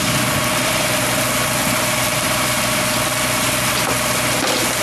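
A fire engine's pump motor running steadily with a constant whine over a steady hiss, while a hose is in use. Two short sharp snaps come a little after four seconds in.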